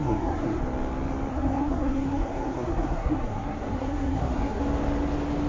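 Motorcycle engine pulling under way, its pitch rising a little and dropping twice as it shifts up a gear, then holding steady at cruise. Heavy wind rumble on the rider's microphone.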